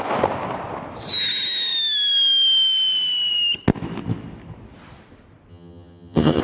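A consumer firework battery firing. A crackling hiss gives way to a loud whistle of about two and a half seconds, slowly falling in pitch, which cuts off into a sharp bang. Near the end come a few quick sharp cracks.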